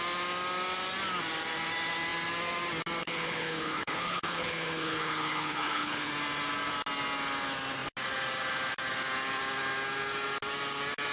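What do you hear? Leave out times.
Sport motorcycle engine at speed on track, heard from on board: it revs up and down through the gears, with sudden pitch jumps at each shift and falling pitch into the corners, over a steady rush of wind.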